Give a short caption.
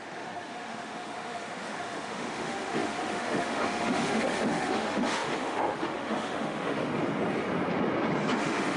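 LMS Black Five 4-6-0 steam locomotive 44932 working along the line.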